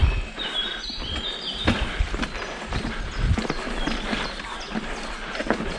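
Mountain bike rolling over rough stone slabs and steps, picked up by a helmet-mounted action camera: tyres knock and the bike rattles in irregular thuds and clicks. A few short high chirps sound in the first two seconds.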